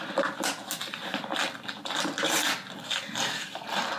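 Packaging being crinkled and torn open by hand: irregular crackling rustles and sharp snaps, the loudest about two and a half seconds in.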